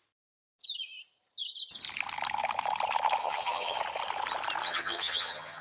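Water poured from a small cup into cement powder in a tin can: a steady trickle that starts about two seconds in and runs on to the end. Birds chirp just before the pour starts and faintly over it.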